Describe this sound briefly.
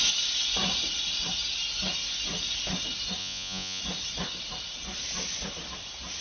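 Steam locomotive hissing loudly with steam escaping low at the front, as from open cylinder drain cocks.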